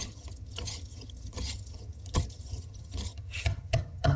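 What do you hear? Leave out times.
A chef's knife chopping fresh herbs on a cutting board.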